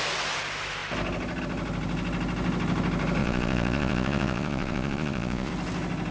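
Sea surf washing on rocks, then, about a second in, the steady drone of a boat's engine running on open water.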